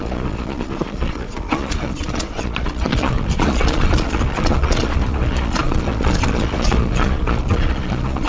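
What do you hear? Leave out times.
Mountain bike descending a steep, rough trail: tyres clattering over roots and rock, the bike rattling and knocking with each irregular impact.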